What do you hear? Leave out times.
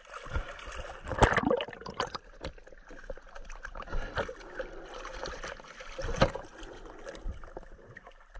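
Choppy sea water sloshing and splashing around a camera held at the waterline, with irregular knocks and bumps.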